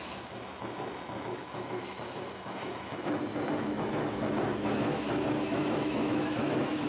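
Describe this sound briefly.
KiHa 47-series diesel railcar pulling slowly into the platform.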